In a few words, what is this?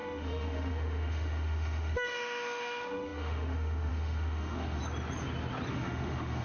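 diesel locomotive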